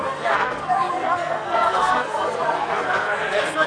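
Chatter of many people talking at once, overlapping voices with no single clear speaker, starting suddenly as a recording cuts in.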